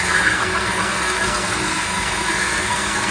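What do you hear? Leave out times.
CNC milling machine spindle running with an end mill cutting into a metal block under flood coolant.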